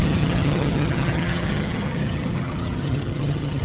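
A low-flying aircraft passing, its engine and propeller noise loud and steady, with a low hum under a broad rushing sound that eases slightly toward the end.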